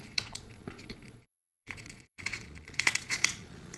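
Small tools and fingers working on an opened phone: scratchy clicks and crinkling over a steady low hum. The sound cuts out abruptly twice.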